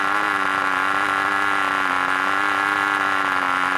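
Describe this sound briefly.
D-C Tornado Twin 5cc boxer twin-cylinder glow engine being hand-flicked over.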